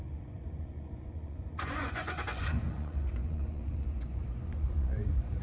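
A pickup truck's 6.2-litre gas V8 running at idle with a steady low rumble. About one and a half seconds in there is a short burst of broad noise, and after it the engine's rumble is a little stronger.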